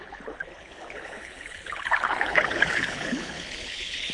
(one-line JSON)
{"title": "Port Racine France - Port Racine", "date": "2017-01-09 16:38:00", "description": "Under water at Port Racine with Aquarian H2a Hydrophone, Zoom H6", "latitude": "49.71", "longitude": "-1.90", "altitude": "3", "timezone": "Europe/Berlin"}